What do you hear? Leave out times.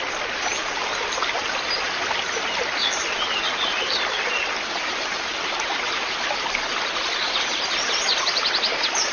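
Steady rush of running water like a stream, with short high bird chirps.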